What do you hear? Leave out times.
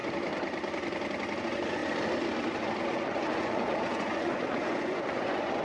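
Off-road motorcycle engine running steadily as it rides along a rough gravel track.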